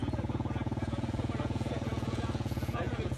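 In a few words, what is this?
motorcycle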